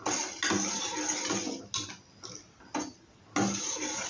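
A metal spoon stirring liquid in a steel pot, scraping and clicking against the pot in irregular strokes.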